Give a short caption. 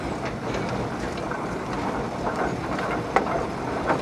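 Steam traction engine running while being driven: a steady clatter of gearing and motion work mixed with the hiss of steam.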